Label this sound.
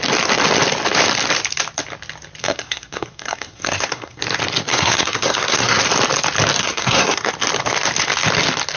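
plastic bag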